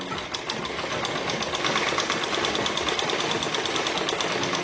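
Black domestic straight-stitch sewing machine running at a steady speed, a rapid, even clatter of stitches as it sews an invisible zip into a blouse's side seam.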